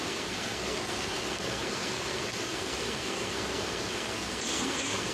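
Steady low hiss of room tone, with a brief soft noise near the end.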